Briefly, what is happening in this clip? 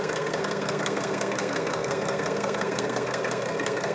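Curb chain compacting machine running steadily: its belt-driven press works at a fast, even rhythm over a constant motor drone.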